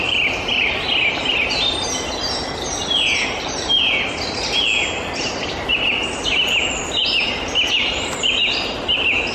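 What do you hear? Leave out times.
Forest birdsong: several birds singing at once, a dense run of short chirps and down-slurred whistled notes, over a faint steady background rush.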